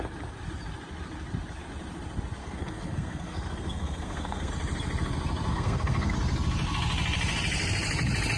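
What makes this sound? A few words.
truck engine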